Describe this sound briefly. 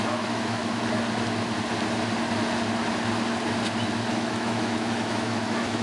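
An engine running steadily: a constant low hum with an even hiss over it.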